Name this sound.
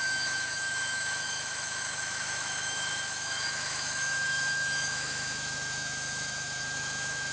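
standby generator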